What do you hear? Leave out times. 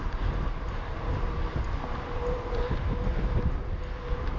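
Wind buffeting the microphone of a bicycle-mounted camera while riding, over a steady rumble of tyres on asphalt.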